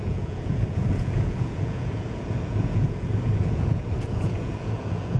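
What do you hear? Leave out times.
Road and engine noise inside a moving car's cabin: a steady low rumble that rises and falls, with a few sharp knocks and creaks at scattered moments.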